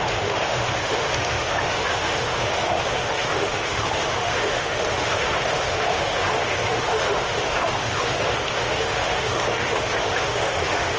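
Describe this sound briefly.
Steady, unbroken sound of running water like a stream, serving as the audible bed of a subliminal audio program.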